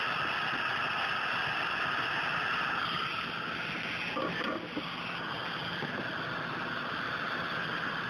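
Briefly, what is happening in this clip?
858A hot air rework station blowing steadily while a surface-mount part is held in tweezers on the board.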